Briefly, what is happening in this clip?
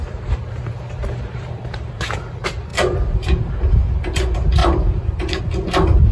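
Wooden caster cart rolling over asphalt.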